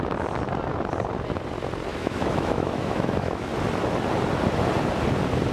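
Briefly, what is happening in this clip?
Wind buffeting the camera microphone: a steady, rough rushing noise.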